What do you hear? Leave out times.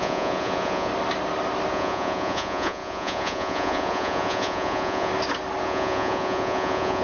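Diesel railcar heard from inside the driver's cab as it pulls away from a station.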